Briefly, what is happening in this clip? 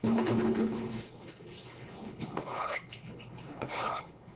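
A cleaver working on a plastic cutting board while garlic is crushed and peeled.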